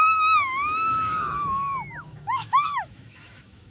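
A young child squeals for about two seconds in one long, high-pitched call that wavers a little, then gives two short squeals. It is a squeal of thrill.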